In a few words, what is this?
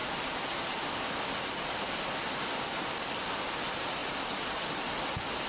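rain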